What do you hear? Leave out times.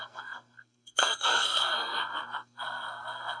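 A man's long, exaggerated gasping breaths, about seven in a row, growing louder, over a faint steady electrical hum.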